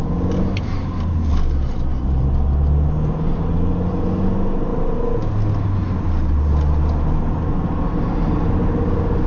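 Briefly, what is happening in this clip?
Inside the cabin of a 2001 Mini One R50, its 1.6-litre four-cylinder petrol engine pulls away and accelerates through the gears of its five-speed manual.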